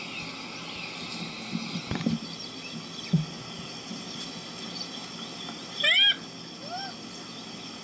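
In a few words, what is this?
rhinoceros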